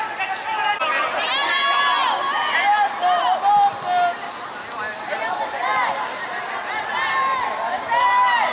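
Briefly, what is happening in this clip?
Voices calling and shouting across a soccer field.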